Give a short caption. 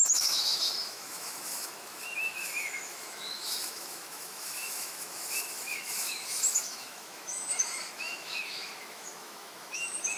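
Birds calling in the tree canopy.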